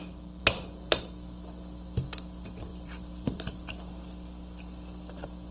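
Three sharp taps of a hammer driving the steel bolt stop pin out of a Ruger 10/22 receiver, then a few lighter knocks and a ringing metal clink about one and a half to three and a half seconds in.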